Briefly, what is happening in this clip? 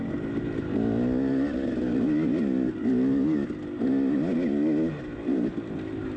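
Dirt bike engine running on a trail ride, its revs rising and falling repeatedly as the throttle is worked.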